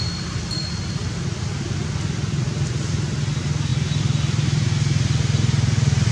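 A motor vehicle engine running with a steady low hum, growing louder over the last couple of seconds.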